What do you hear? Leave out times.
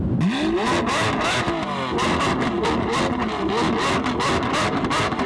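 A Lamborghini Gallardo's V10 heard from inside the cabin, a steady low drone while the car drives along.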